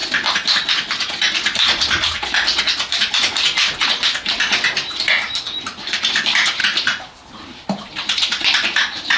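A horse in its stall making a fast, dense run of clicks and clatters, with a short break about seven and a half seconds in.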